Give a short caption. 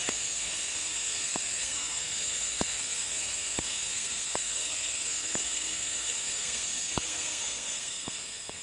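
A Henschel D h2t steam tank locomotive blowing steam from its cylinder drain cocks.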